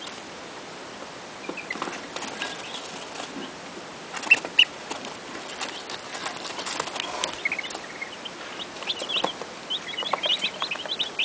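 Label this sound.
chicks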